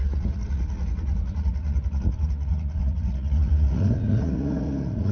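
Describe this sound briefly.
A car engine idling with a low rumble.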